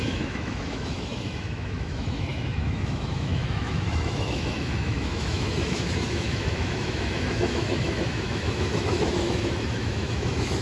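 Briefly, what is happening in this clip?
Freight cars of a loaded mixed freight train rolling past close by: the steel wheels run loud and steady on the rails, with a few clicks over the rail joints.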